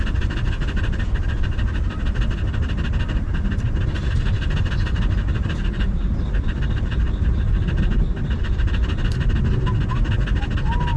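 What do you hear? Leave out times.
Mother dog panting steadily with her mouth open, quick even breaths.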